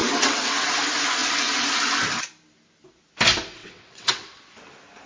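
Toilet with a concealed wall cistern flushing from its push-plate: a loud rush of water that cuts off suddenly after about two and a half seconds. About a second later come two short thumps, a second apart.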